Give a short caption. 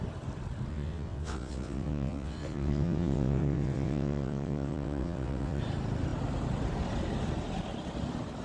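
Road traffic heard from a moving bicycle: car engines and tyre noise as a continuous rumble, swelling early on and easing later.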